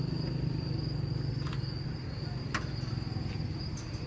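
Crickets trilling steadily in a high, unbroken tone over a low, steady rumble. Two sharp clicks come a second apart near the middle.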